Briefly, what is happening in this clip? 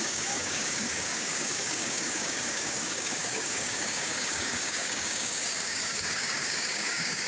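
Steady, even hiss of water, unchanging in level throughout.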